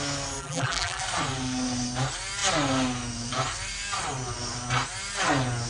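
Electric hand mixer running in a bowl of boiled potatoes, beating them into mash. Its motor pitch sags and recovers about once a second as the beaters take and shed the load.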